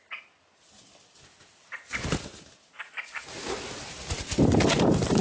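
A few faint short cockatiel chirps, then a cockatiel's wings flapping close by as it flies in. The flapping comes as a fluttering rush that grows loud in the last second and a half.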